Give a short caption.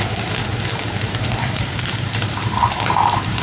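Hot water poured from an electric kettle into glasses of instant coffee powder, over a faint steady crackle of rice frying in a pan.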